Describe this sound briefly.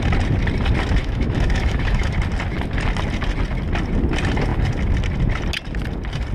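Mountain bike descending a rough dirt trail: tyres rumbling over dirt and roots, with the bike rattling and knocking over bumps and wind rushing over the microphone.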